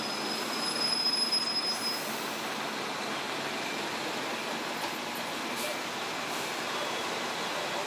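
Hong Kong double-decker tram running on its rails, heard from the top deck as a steady rumble and rattle of wheels on track. A thin, high squeal sounds for the first two seconds or so.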